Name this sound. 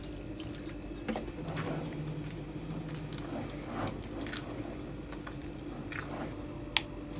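chocolate chips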